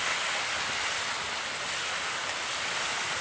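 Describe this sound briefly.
Steady seaside ambience: a constant hiss of wind and sea washing on the shore.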